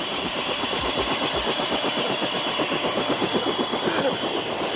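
Helicopter running on the pad: a steady turbine whine over the fast, even beat of the rotor blades, growing slightly louder.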